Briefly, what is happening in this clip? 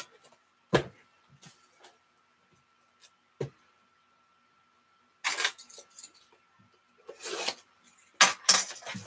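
Handling of a taped cardboard case.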